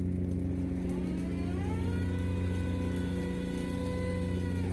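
A fishing vessel's engine running with a steady drone. About a second in, a machine whine rises in pitch, holds steady, and then stops just before the end.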